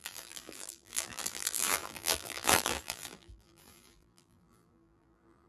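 A baseball card pack's wrapper crinkling and tearing as it is pulled open and off the cards, a dense run of rustles that stops about three seconds in.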